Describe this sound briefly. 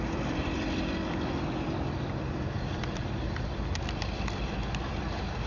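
A diesel locomotive and the freight cars behind it rumbling slowly past.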